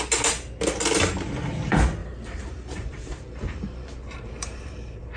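Kitchen clatter: a few clicks and knocks, the loudest about two seconds in, typical of a drawer and utensils being handled. After that come a few faint clicks as a silicone spatula stirs thick cheesy orzo in a metal saucepan.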